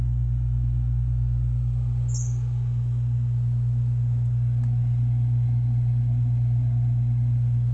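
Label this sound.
hum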